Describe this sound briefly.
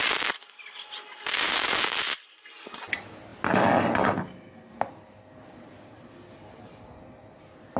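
Electric arc welding in short tack-welding bursts.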